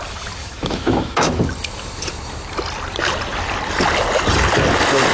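Water splashing and churning as a hooked musky thrashes at the surface beside a boat while being netted, building to its loudest near the end. A single sharp knock about a second in.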